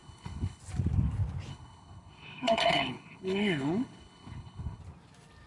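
Muffled knocks and handling noise in the first second or so, then two short voice sounds about halfway through.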